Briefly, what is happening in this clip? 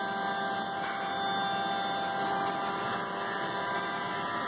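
Pade Velox five-axis CNC machining centre machining wood.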